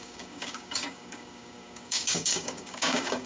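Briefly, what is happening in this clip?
Aerogarden trellis rods clicking and rattling against a stainless steel sink and each other as they are laid into soapy water. A few light clicks come first.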